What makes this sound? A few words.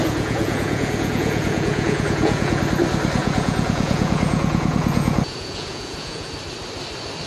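rooster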